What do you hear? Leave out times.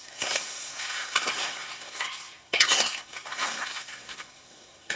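Spade digging into dry, stony soil in irregular strokes: gritty scrapes and crunches of earth and grit, with short knocks of the blade.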